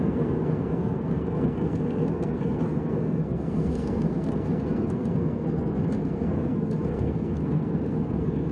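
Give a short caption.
Steady cabin noise of an Airbus A320-200 in climb, heard from inside the cabin: a constant low roar of engines and airflow.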